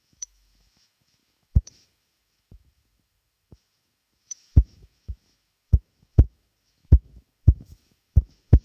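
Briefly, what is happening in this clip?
Irregular fingertip taps on a phone's touchscreen, picked up by the phone's own microphone while colour is filled in on a drawing.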